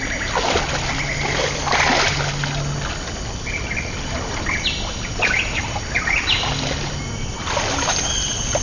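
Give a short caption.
Sumatran rhino wallowing in a mud pool, with wet sloshing and splashes of mud now and then. Under it run a steady high insect drone and short forest bird calls.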